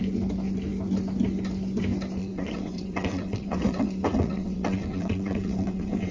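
Scattered light clicks and scrapes of a metal screw being turned by hand into an ABS plastic projector bracket, with gloved hands handling the plastic headlight housing. A steady low hum runs underneath.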